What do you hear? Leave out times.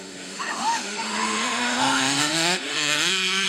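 Mini motocross bike engines revving, their pitch rising and falling as the riders work the throttle, with more than one bike heard at once.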